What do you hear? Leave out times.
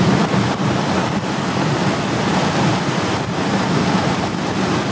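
Thunderstorm wind gusting hard through trees and buffeting the microphone, with a steady hiss of rain.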